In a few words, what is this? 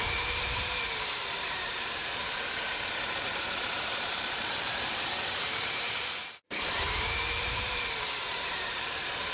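jigsaw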